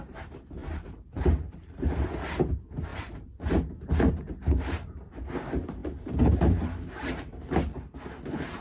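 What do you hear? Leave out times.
Household items being handled, shifted and wiped down with a cloth while cleaning.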